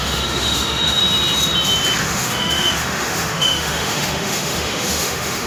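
Several high-pitched, steady beeping tones of uneven length, sounding on and off through the first half or so, over a steady outdoor background hiss.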